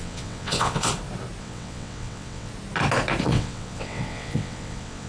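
A few sharp clicks and taps at a desk: two or three about half a second in as a pen is put down, then a quick run of clicks just after two and a half seconds in from buttons pressed on a mobile phone.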